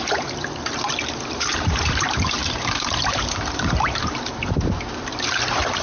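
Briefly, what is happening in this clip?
Water trickling and splashing as a small hand net is swept through a shallow plastic tub pond to scoop out goldfish, with many small drips and splashes.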